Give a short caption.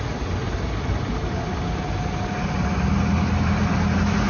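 City bus engine running as the bus pulls away from a stop.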